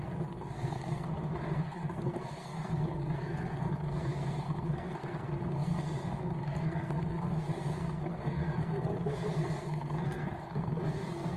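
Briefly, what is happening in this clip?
Steady rumble of a road bike's tyres and drivetrain, with wind, picked up by a camera mounted on the handlebars during a slow climb on wet tarmac.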